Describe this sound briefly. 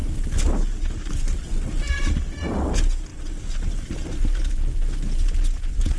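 Mountain bike running fast down a rooty forest dirt trail: heavy wind rumble on the microphone, with tyres and frame clattering and knocking over roots and bumps throughout.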